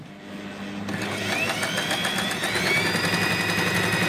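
Usha Janome Excella electric sewing machine starting to stitch: after a click, the motor speeds up with a rising whine over a couple of seconds, then runs steadily with the needle's fast, even clatter.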